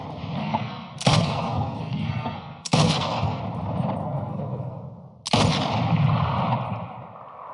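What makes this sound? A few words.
gun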